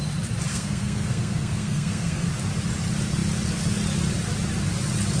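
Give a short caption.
Steady low rumble of outdoor background noise with a faint hiss above it, unchanging throughout.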